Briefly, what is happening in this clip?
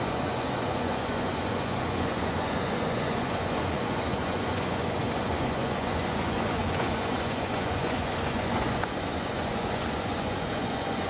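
A car driving slowly along a road: steady engine and tyre noise.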